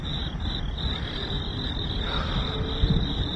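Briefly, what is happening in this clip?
A steady outdoor chorus of high-pitched insect chirping pulsing evenly, over a faint low rumble.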